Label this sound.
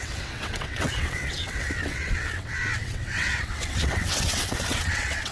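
bird call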